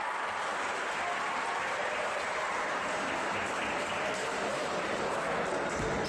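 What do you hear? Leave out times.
Crowd and players in a gym hall applauding, cheering and chattering after a volleyball point, a dense, echoing wash of noise.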